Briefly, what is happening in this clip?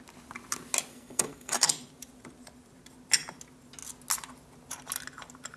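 Loose steel washers clinking and rattling against each other and on metal as they are handled and fitted in, in irregular clusters of sharp metallic clinks.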